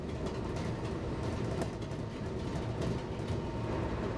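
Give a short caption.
Running noise inside a Kintetsu electric train.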